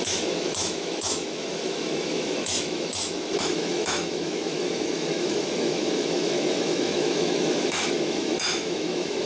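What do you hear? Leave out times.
Hand hammer striking red-hot mild steel on an anvil.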